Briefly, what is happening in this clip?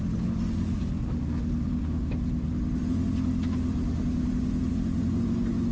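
Engine of an FJ40-based off-road trial buggy heard from inside its open cab, running steadily under load.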